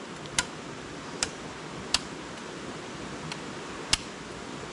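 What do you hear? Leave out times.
Machete chopping into a green wooden pole.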